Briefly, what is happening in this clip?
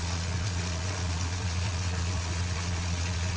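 Old Allis-Chalmers combine harvester running steadily as it works, a loud low engine hum with the hiss of its machinery.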